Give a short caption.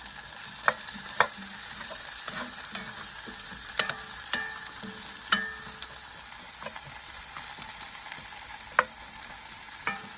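Vegetables and garlic sizzling in a hot cast iron Dutch oven while being stirred, with many sharp knocks and scrapes of a wooden spatula against the pot.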